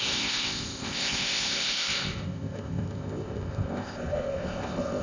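Small narrow-gauge steam tank locomotive passing with its train, steam hissing loudly from around its cylinders. The hiss stops abruptly about two seconds in, leaving the low rumble of the train rolling by.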